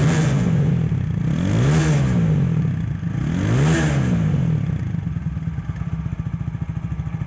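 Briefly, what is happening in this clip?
A TVS Apache RTR 160 4V's single-cylinder engine, heard close to its muffler, idling steadily and blipped in two sets of three quick revs, each rising and falling back to idle. It runs clean and even, which the seller calls showroom-condition sound with no problems.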